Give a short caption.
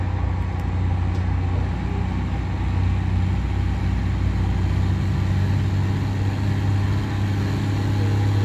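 John Deere farm tractor engine running under load as it pulls a sled down the pull track.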